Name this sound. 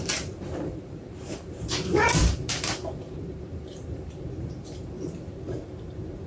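dog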